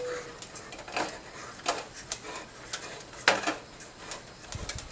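Irregular light clicks and knocks of hands handling an LED corn-cob bulb and the sheet-metal reflector inside a street-light fixture housing, the sharpest knock about three and a half seconds in, with a few dull thuds near the end.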